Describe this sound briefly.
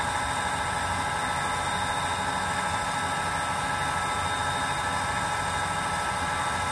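DCC sound decoder in a Bachmann model of a British Rail Class 57/3 diesel locomotive, playing the locomotive's EMD V12 diesel engine running steadily through the model's small speaker.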